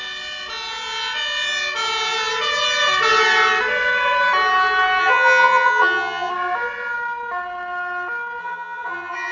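Several German two-tone emergency vehicle sirens sounding at once, out of step with each other, from fire brigade vehicles and an ambulance driving past, over faint engine noise. Loudest about two and a half to five and a half seconds in as a vehicle passes close.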